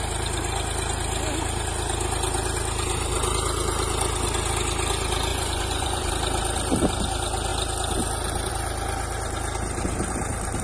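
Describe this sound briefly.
Swaraj 744 FE tractor's three-cylinder diesel engine running steadily while it pulls a sugarcane planter.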